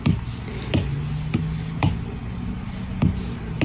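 Stylus tip tapping on an iPad's glass screen: about six light, sharp taps at uneven intervals as images are selected and moved.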